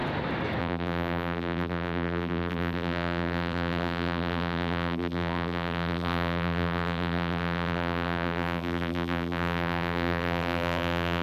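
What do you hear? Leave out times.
Steady street traffic noise: vehicle engines running and passing along a city road.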